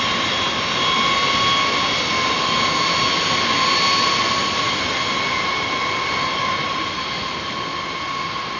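B-52H Stratofortress's eight TF33 turbofan engines running as the bomber rolls past on the runway: a steady jet rush with a high whine that slowly fades, then cuts off abruptly near the end.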